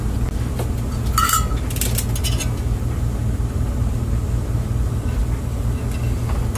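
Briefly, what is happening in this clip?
Steady low rumble.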